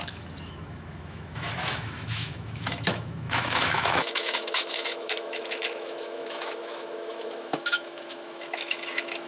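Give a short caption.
Ice water poured into a saucepan of cooked tapioca pearls.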